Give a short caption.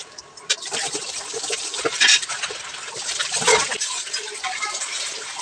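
Steel utensils being washed at a kitchen sink: running, splashing water with irregular clatter and clanks of metal dishes and pots being handled.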